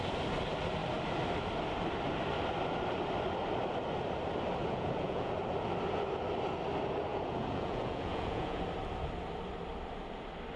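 Train of passenger coaches running past at speed on the rails, a steady rolling rumble that starts to fade near the end as the last coach goes by.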